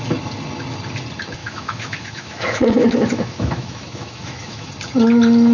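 Udon broth simmering and bubbling in a small metal pot while chopsticks stir and loosen frozen udon noodles in it, with a brief louder stir or scrape about halfway. Near the end a steady pitched tone sounds for about a second.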